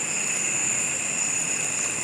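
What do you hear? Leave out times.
Night insects, crickets, trilling steadily at two high pitches, one very high and one lower.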